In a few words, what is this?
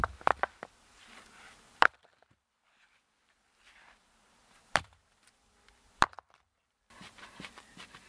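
rocks; digging stick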